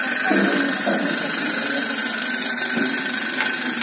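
Small battery-powered DC motor of a homemade grinder running steadily, with a constant high whine.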